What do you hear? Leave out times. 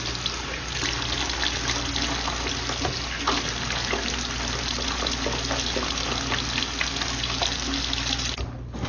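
Bathroom faucet running into a sink while hands are washed with soap.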